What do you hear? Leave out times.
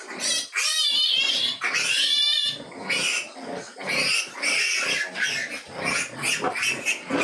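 Piglets squealing as they are caught and held up by the legs for iron-vitamin injections.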